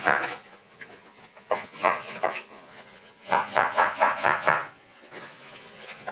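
Chef's knife slicing a carrot into rounds on a wooden cutting board: three quick runs of rapid chops, the last and loudest about a second long.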